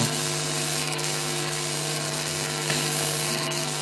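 A steady electrical hum holding one pitch, with a faint buzz above it. It runs on unchanged in a pause of the voiceover. The tail of a spoken word fades out in the first moment.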